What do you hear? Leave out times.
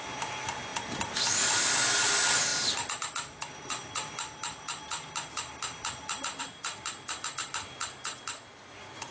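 Engine valve being hand-lapped into its seat in a cylinder head: a gritty scraping and rapid ticking as the lapping stick is spun back and forth, broken by three short, loud bursts of hiss.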